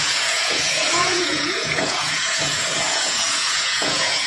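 Marinated chicken frying in hot oil in a kadai, a steady sizzling hiss, while a metal spatula stirs and scrapes the pieces around the pan.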